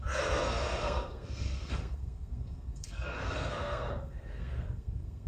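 A woman breathing hard under the effort of single-arm dumbbell rows: five faint, forceful exhales, about one every second and a half.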